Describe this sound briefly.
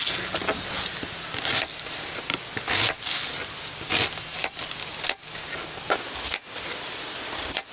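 Knife cutting peeled potatoes on a plastic cutting board: about eight sharp, irregularly spaced chops as the blade strikes the board.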